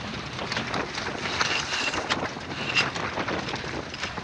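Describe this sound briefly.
Wind buffeting the microphone over the rush and splash of waves against the hull of a sailboat under way on a beam reach in about 17 knots of wind, rising and falling in uneven gusts and splashes.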